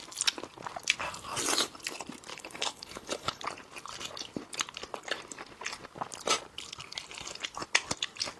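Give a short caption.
A person biting and chewing saucy braised meat on the bone, close to a clip-on microphone: irregular wet smacking and chewing, with a few louder bites.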